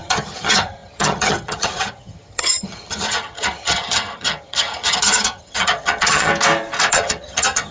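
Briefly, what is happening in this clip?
Ratchet spanner clicking in short runs of rapid ratchet clicks as bolts on the mower's housing are turned.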